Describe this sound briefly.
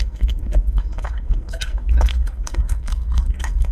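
Close-miked chewing and crunching as crusty bread and soup-soaked vegetables are eaten, a steady run of crisp crunches and wet mouth clicks with louder bites several times.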